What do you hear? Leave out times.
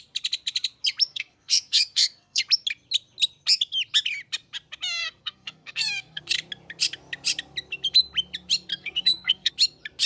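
Long-tailed shrike (cendet) singing in fast runs of short, sharp chattering notes and quick trills of sliding notes.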